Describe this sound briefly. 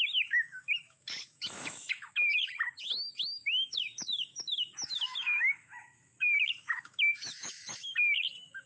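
Oriental magpie-robins (kacer) calling from a breeding pair: a fast, continuous run of chirps and sweeping whistled notes.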